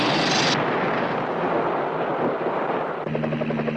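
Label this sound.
monster fire breath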